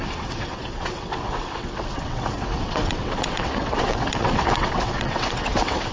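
Mountain bike rolling fast down a rough dirt trail: tyres on dirt and dry leaves under a steady rumble, with frequent sharp clicks and rattles from the bike over bumps, the loudest knock a little past two and a half seconds in.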